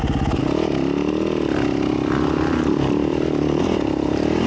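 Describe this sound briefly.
Yamaha YZ450F dirt bike's single-cylinder four-stroke engine revving up and down under changing throttle while being ridden.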